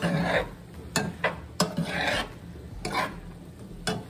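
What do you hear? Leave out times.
A utensil stirring chicken, shrimp and bell peppers as they fry in a large nonstick skillet, in repeated scraping sweeps through the sizzling food. A few sharp clicks are the utensil striking the pan.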